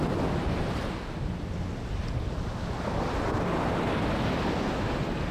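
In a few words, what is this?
ocean waves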